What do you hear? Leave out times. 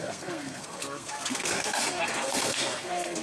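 Rattan weapons knocking on shields and armour in SCA armoured combat: scattered sharp knocks.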